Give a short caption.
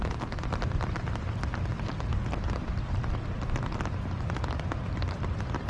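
Steady rain falling, a dense patter of many small drop taps.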